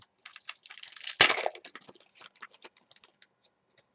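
Trading cards being handled and shuffled through by hand: a quick run of card-stock clicks and flicks, with one louder tap about one and a half seconds in, then thinning to scattered ticks.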